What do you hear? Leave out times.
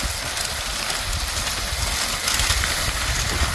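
Bundles of dry brushwood scraping and rustling as they are dragged over stony ground, with scattered footsteps on gravel. A gusting low rumble of wind on the microphone runs underneath.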